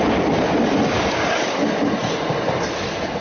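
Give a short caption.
Class 455 electric multiple unit accelerating past at close range.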